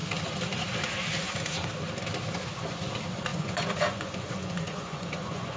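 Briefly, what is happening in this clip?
Flour-dusted cod steaks sizzling steadily in hot oil in a frying pan.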